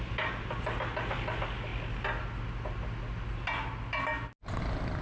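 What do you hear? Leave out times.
Steady low hum of an idling engine at a crane assembly.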